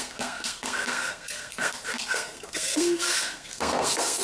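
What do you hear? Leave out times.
People slurping and chewing spicy Korean fire noodles, with repeated coughs and hard breathing as the heat of the noodles catches them.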